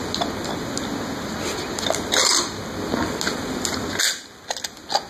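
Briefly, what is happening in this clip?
Plastic coin tube of silver coins handled and worked open, with a few short scraping and clicking noises.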